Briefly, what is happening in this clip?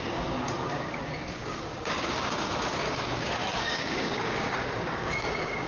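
Badminton hall sound: rackets hitting shuttlecocks in sharp clicks across several courts, with short high shoe squeaks on the court mats over a steady murmur of crowd chatter.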